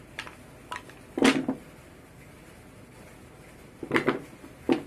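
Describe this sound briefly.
Small wooden triangle offcuts being picked up, set down and shuffled on a wooden saw-table top: a series of irregular wooden knocks and clacks, about nine in all.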